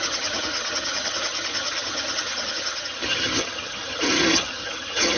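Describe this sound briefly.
Vertical milling machine spindle running while a twist drill bores clearance holes through two clamped flat bars, with a steady machine hum and intermittent short ticks and scrapes from the cut and its chips.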